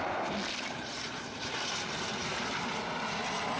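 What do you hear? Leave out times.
Twin-engine light propeller plane running loud and steady as it rolls fast along a dirt airstrip.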